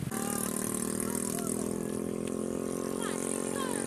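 Small engine idling steadily, most likely the motorcycle parked beside the people: one even, unchanging hum. A louder low buzz from the previous shot stops just as it begins.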